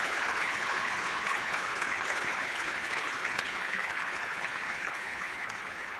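Large audience applauding, the clapping easing off a little toward the end.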